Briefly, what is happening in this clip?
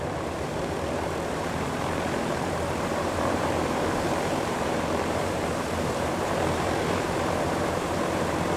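A Lisunov Li-2's two ASh-62IR nine-cylinder radial piston engines running steadily with propellers turning.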